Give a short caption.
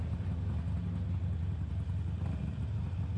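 2020 Harley-Davidson Forty-Eight's air-cooled 1200 cc V-twin running through Khrome Werks slip-on mufflers at steady low road speed.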